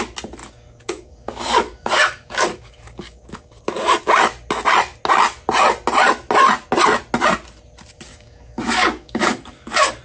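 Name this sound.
hand file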